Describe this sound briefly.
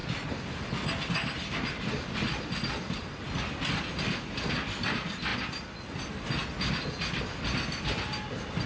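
Loaded container wagons of a freight train rolling past close by, their wheels clattering in a steady clickety-clack over rail joints, with a few brief high squeals from wheel flanges on the curve.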